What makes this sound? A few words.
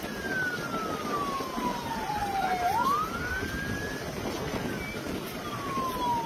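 siren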